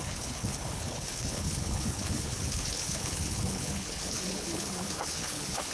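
Pork belly and scallops sizzling in a hot pan: a steady crackling hiss, with a few light taps near the end.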